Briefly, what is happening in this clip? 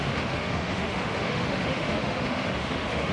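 River cobblestones pouring out through the chute in a barge's hold.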